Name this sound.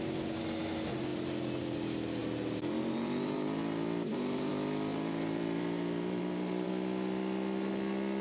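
ATV engine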